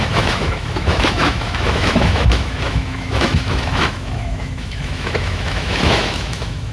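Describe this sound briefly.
Scattered sharp knocks and rustling from a long-pole oil palm sickle (egrek) working in the palm crown, the blade striking and tugging at frond bases.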